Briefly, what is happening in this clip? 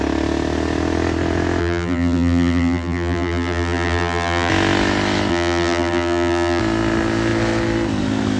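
Dirt bike engines revving, their pitch climbing and dropping over and over as the throttle is worked.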